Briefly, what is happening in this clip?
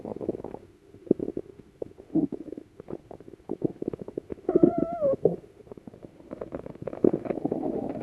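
Stomach growling: long, bubbly gurgling rumbles full of little pops.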